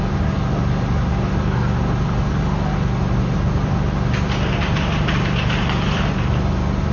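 Steady low mechanical hum, like an idling engine, with a few faint clicks about two-thirds of the way through. It fades out near the end.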